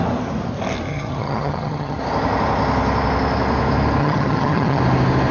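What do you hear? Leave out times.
Heavy diesel truck engine running, the sound of a concrete mixer truck, with slow rises and falls in pitch and two brief dips in level.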